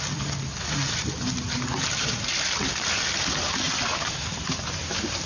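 Dry leaf litter crunching and rustling under footsteps, in uneven crackles that are loudest and densest around the middle.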